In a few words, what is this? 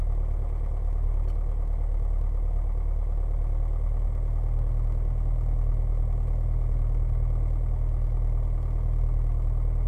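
aircraft engine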